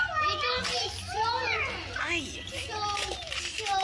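Children's voices in play, vocalizing with pitch that swoops up and down but no clear words, with a few light clicks of plastic toy blocks being handled.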